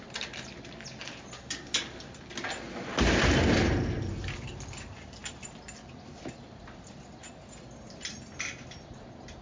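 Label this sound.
bang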